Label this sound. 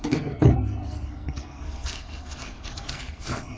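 tissue paper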